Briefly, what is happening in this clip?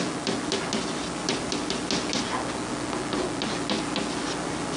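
Chalk writing on a blackboard.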